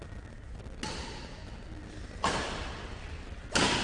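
Badminton racket strikes on a shuttlecock during a rally: three sharp hits about a second and a half apart, each louder than the last. The final, loudest hit near the end is an overhead shot.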